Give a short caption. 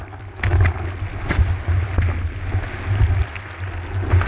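Churning whitewater from a breaking wave, heard from inside it.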